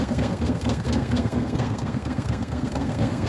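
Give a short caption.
Jaw crusher running and crushing stone between its corrugated jaws: a steady, heavy machine drone with dense, continuous cracking and crunching of rock.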